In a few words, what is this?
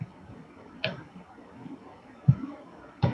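computer mouse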